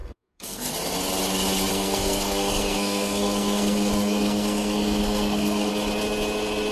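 Philips mixer grinder motor spinning up about half a second in and running at a steady high hum, grinding sugar crystals into powder in its steel jar, then winding down near the end.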